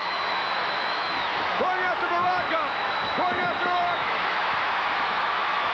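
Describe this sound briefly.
Arena crowd yelling and cheering loudly, individual shouts rising over a steady roar of voices.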